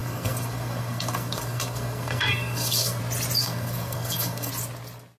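A wooden spatula stirring and scraping king oyster mushrooms braising in sauce in a large pan, with scattered scrapes and the sauce bubbling. There is a sharp, ringing clink about halfway through, all over a steady low hum.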